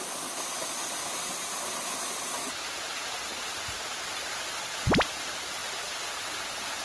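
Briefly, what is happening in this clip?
Rushing water of a waterfall, a steady dense roar that shifts abruptly in tone a few times.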